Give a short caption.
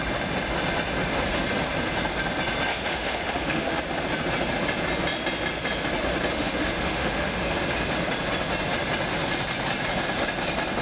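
Long freight train of open wagons rolling steadily past over a girder bridge, with a continuous rumble and clickety-clack of wheels over the rails.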